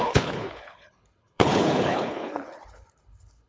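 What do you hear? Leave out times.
A 60-shot sky shot firework cake firing.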